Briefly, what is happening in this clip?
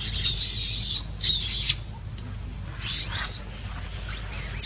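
Baby long-tailed macaque squealing: about five short bouts of high, wavering squeals.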